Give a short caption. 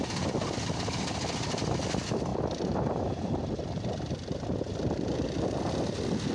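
Fiat tractor's diesel engine running steadily under load, driving a front-mounted reaper as it cuts standing wheat.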